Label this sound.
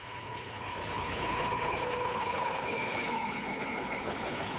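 freight train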